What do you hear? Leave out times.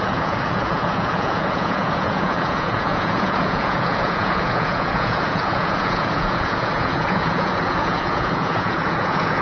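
Creek water running over granite boulders: a steady, even rushing.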